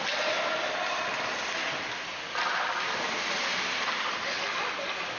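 Ice hockey rink game noise: a steady wash of spectators' voices and skating noise, which swells suddenly about two and a half seconds in.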